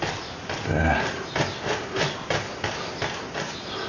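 A one-inch bristle brush scrubbing linseed oil into a canvas: soft, irregular brush strokes, with a short hummed murmur about a second in.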